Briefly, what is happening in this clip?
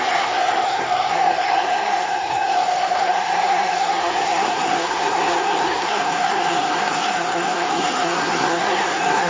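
Jetcat PHT3 gas turbine of a large scale RC model helicopter running steadily with a high whine, together with the rotor noise, as the model hovers low.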